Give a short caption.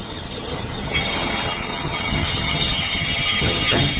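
Korail 361000-series electric commuter train running into the station, its wheels squealing and rumbling on the rails, with a few rail-joint clacks.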